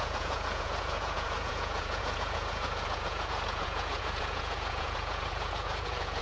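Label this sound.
tractor engine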